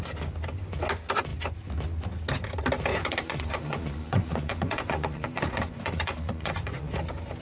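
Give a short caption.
Irregular metallic clicks and rattles of hand tools and fittings as the evaporative leak detection pump is worked on from under the car, some in quick ratchet-like runs, over a steady low hum.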